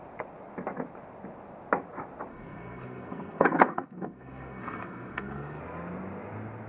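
A few knocks and clatters from hands handling a Lambretta scooter's bodywork and controls, the loudest cluster about three and a half seconds in, over a steady low background noise.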